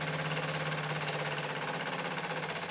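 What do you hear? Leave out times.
Cyldon 13-2 toy steam engine running fast with a rapid mechanical beat while it drives a stepper-motor generator by belt.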